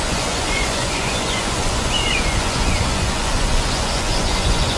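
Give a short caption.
Outdoor ambience: steady wind noise with low gusts, and a few short bird chirps scattered through it.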